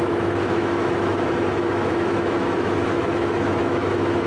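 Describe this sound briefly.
Boat engine running steadily: a loud, unchanging hum with a constant tone.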